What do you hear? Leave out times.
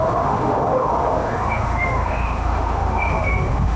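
Small birds chirping and calling on and off over a steady low outdoor rumble.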